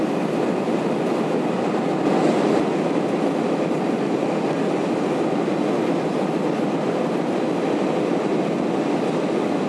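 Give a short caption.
Steady cabin noise inside an Airbus A320 climbing after takeoff: an even rumble of the jet engines and rushing air, holding a constant level.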